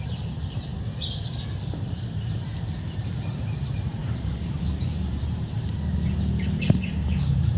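Birds chirping steadily, a rapid run of short, high, downward-sliding chirps, over a low steady rumble, with one sharp click about seven seconds in.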